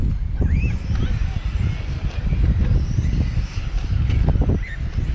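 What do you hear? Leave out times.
Electric radio-controlled touring cars whining as they accelerate and brake around the track, rising and falling over heavy wind rumble on the microphone.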